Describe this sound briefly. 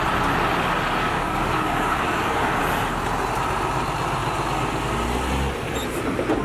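Heavy diesel dump trucks running.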